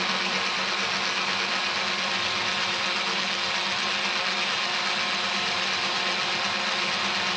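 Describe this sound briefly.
Parkside cordless angle drill running under load at a steady speed as it bores at an angle through wood. It holds one steady pitch the whole time and gets through with no problems.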